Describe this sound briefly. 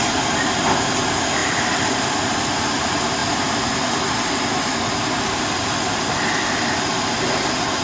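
Natural-gas furnace running with its burners lit: a steady rumble and rush of air.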